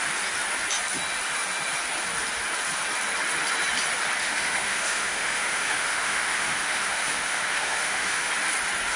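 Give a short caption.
Heavy tropical rain pouring down in a steady hiss onto corrugated metal roofs and a wet concrete yard, with water streaming off the eaves.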